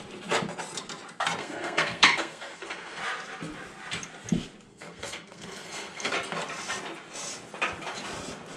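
Network cables being handled and pushed through a patch panel in a metal network rack: rustling, with irregular small clicks and knocks of cable and plastic against the rack, the sharpest about two seconds in.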